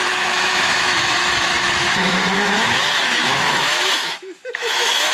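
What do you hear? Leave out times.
Kobalt 24-volt cordless electric chainsaw running and cutting through a fallen log, its motor pitch wavering as the chain bites into the wood.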